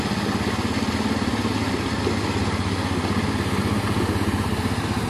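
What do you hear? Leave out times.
A motorcycle engine running steadily.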